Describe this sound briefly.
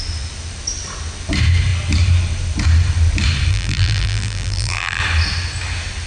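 Basketball bouncing on a hardwood court during play, a series of thuds, with short high-pitched sneaker squeaks from players running on the floor.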